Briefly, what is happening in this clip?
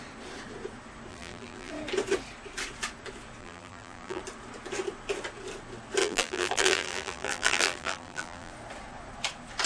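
Gift packaging crinkling and rustling as a present is handled and unpacked, in irregular sharp crackles, with a few short bits of a child's and an adult's voice.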